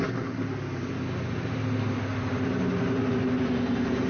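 Supercharged 5.4-litre V8 from an SVT Lightning, swapped into a Ford Ranger, idling steadily with a little rumbly exhaust note.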